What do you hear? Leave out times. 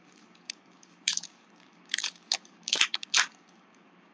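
Foil trading-card pack wrapper crinkling and tearing as it is opened by hand.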